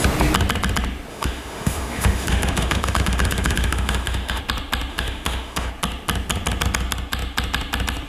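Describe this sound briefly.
Wooden SA-profile spacebar keycaps on a mechanical keyboard being pressed over and over, giving sharp clacks.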